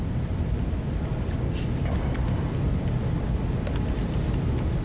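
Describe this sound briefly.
Steady low room rumble with a few sharp, scattered clicks of laptop keys being typed.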